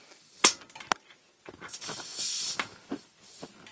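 LockNFlate air chuck being twisted on a bike tyre's Schrader valve: a couple of sharp metal clicks, then a hiss of air leaking past the chuck's seal for about a second, then a few more faint clicks.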